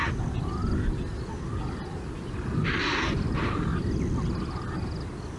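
Impala alarm snorts: a short sharp snort just after the start, then a louder, longer one about three seconds in followed quickly by a shorter one, the herd's warning at approaching lions. Faint short rising chirps and a steady low rumble lie underneath.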